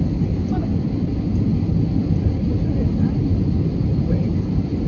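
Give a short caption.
Steady cabin noise of an airliner in flight: a low, even roar of jet engines and airflow.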